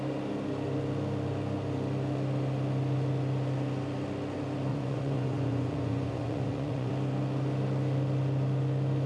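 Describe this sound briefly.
Tractor engine running steadily while it pulls and powers a 12-foot Woods Turf Batwing mower, a constant low-pitched drone.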